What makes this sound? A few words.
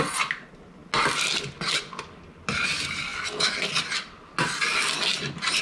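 spoon in pan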